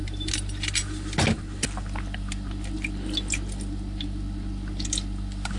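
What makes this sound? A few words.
handling clatter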